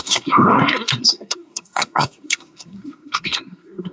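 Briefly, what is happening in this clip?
A run of irregular sharp clicks and taps.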